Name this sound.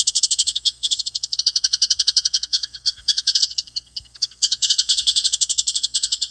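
woodpecker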